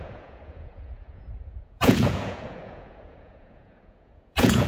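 Two single rifle shots from an AR-15-style rifle, about two and a half seconds apart, each with a long echoing tail. The sound opens on the fading echo of a shot fired just before.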